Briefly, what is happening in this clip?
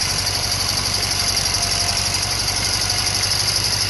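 1964 David Brown tractor engine running steadily while the tractor pulls a harrow, heard from the driver's seat.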